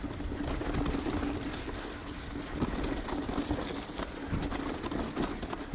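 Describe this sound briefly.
Mountain bike riding down a dirt trail: tyres on the ground and the bike rattling and knocking over the bumps, with wind on the microphone and a steady hum underneath.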